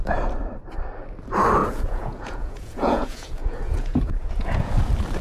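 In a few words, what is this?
motorcycle engine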